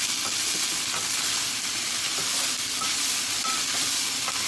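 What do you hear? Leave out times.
Sliced fuki (Japanese butterbur) stalks sizzling in hot oil as they are stir-fried in a nonstick frying pan, a wooden spatula stirring and tapping against the pan. Two knocks stand out.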